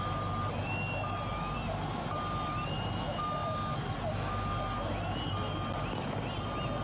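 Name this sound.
reversing alarm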